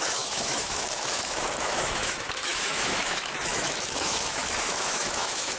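Crumpled brown kraft packing paper rustling and crinkling steadily as it is handled and pulled out of a large cardboard box.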